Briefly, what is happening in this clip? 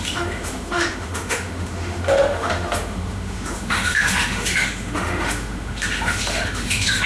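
Water splashing and sloshing in a plastic basin as hands scoop and pour water over a bathing baby monkey, in quick irregular splashes.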